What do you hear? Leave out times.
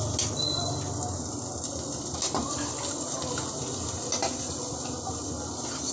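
Boiled kidney beans going into masala frying in ghee in a non-stick pan: a steady low sizzle, with a few sharp knocks against the pan spread through it.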